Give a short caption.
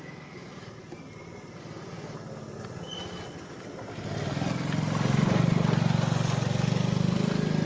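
A motor vehicle's engine passing close by.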